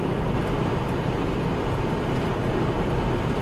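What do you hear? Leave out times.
Steady road noise of a vehicle cruising at highway speed: a constant drone of tyres and engine with a low hum underneath.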